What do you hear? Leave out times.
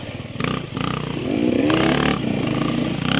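Dirt bike engine running while being ridden along a trail, heard close up from the rider's own bike.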